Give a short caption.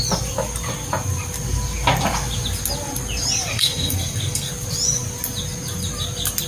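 Fischer's lovebirds moving about a wire cage: scattered short chirps and soft chatter, with beak taps and scratching on the wooden perch and brief wing rustles.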